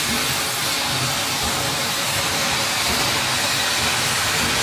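Steam locomotive hissing steam steadily in the cab, heard from beside the controls, over a low, uneven undertone.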